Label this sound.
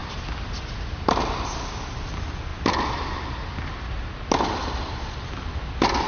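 tennis ball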